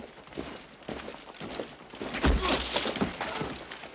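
Forest battle clamour: a rapid run of cracks, snaps and crashes, with a heavy impact about two and a half seconds in.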